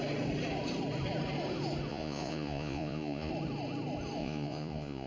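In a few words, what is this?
siren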